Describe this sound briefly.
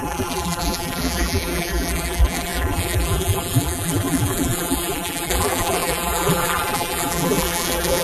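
Pressure washer spraying water onto a car, rinsing off soap foam.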